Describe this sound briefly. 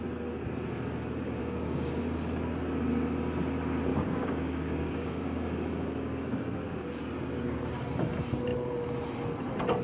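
Volvo EC240B hydraulic excavator at work digging soil: its diesel engine runs steadily with a high whine over the hum. A few sharp knocks cut through.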